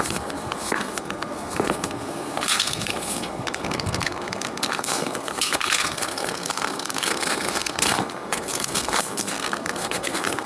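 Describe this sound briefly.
Hands handling and turning a printed cardboard product box.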